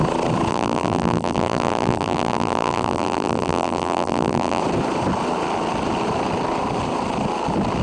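Helicopter rotor and engine running steadily.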